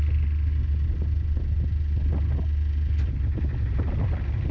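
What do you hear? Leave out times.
Narrowboat's diesel engine ticking over in a lock, a steady low throb.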